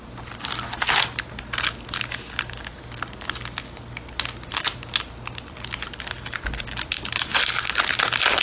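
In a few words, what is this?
plastic wrapper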